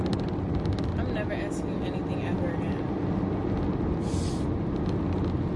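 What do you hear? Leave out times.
Steady low road and engine rumble inside the cabin of a moving car.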